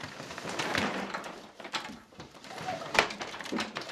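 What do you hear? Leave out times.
Bundle of plastic-sheathed electrical cables being pulled and untangled by hand, rustling and scraping against each other and the wooden wall, with a few sharp knocks.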